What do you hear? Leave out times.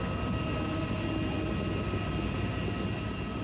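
Jet airliner running on the apron: a steady rumble with several steady high whining tones over it.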